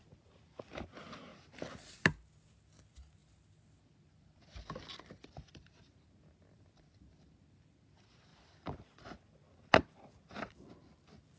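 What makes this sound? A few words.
hole punching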